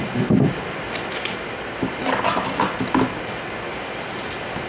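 Handling noise of a trading card in a clear plastic sleeve, worked by gloved hands: a soft dull thump about half a second in, then light rustles and small clicks between about two and three seconds.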